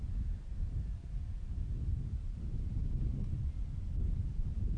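Wind buffeting the microphone: a gusty low rumble that rises and falls.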